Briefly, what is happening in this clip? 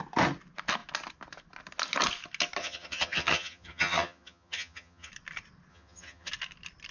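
Cardboard box and plastic packaging tray of a diecast model car being handled and opened: quick crinkles, tears and clicks.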